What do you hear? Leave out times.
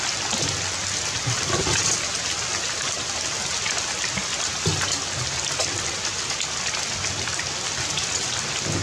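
Steady rain falling, a dense continuous hiss of drops.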